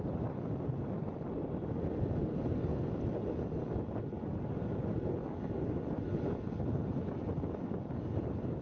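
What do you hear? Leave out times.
Riding rice transplanter's engine running steadily as it works through a flooded paddy, with some wind noise on the microphone.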